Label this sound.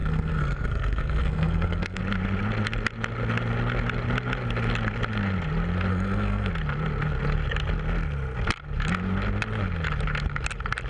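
ATV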